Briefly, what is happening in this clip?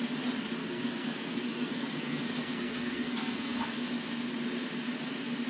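Washing up at a kitchen sink.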